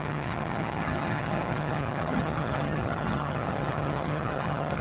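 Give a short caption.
Diesel engine of a 1984 Mack R-series truck running steadily.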